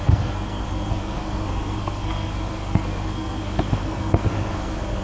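A football being kicked on artificial turf: a few sharp thuds, the loudest about four seconds in, over a steady hum in the hall.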